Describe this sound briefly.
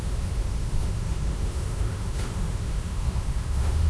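Honey bees buzzing close by at a hive entrance as pollen-laden foragers fly in and out, the hum of their wings bending up and down in pitch as individual bees pass, over a low rumble.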